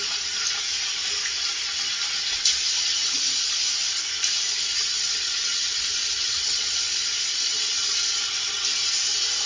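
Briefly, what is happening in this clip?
Tap water running steadily into a sink, an even hiss, with a couple of soft knocks.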